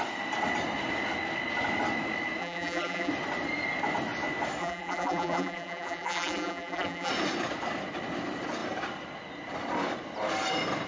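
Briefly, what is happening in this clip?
Stadler electric rack locomotives rolling slowly along yard track. The wheels squeal in a steady high tone through most of the passage, with scattered clanks as the wheels cross rail joints.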